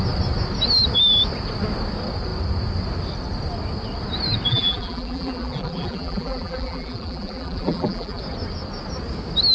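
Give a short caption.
Grassland ambience: a steady high-pitched insect trill.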